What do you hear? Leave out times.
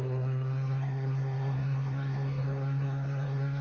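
Hangkai 12 hp outboard motor running under way.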